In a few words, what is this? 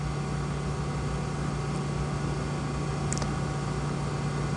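machine hum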